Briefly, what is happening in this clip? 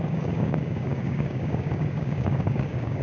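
Small motorcycle engine running at a steady cruising pace, with wind rushing on the microphone.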